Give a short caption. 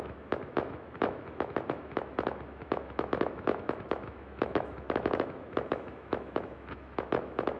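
A fireworks display going off.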